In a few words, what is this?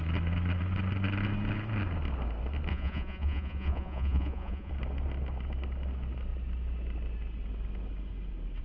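motorcycle engine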